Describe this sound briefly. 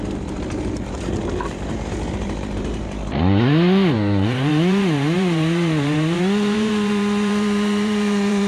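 Two-stroke chainsaw revved up and down in short bursts several times.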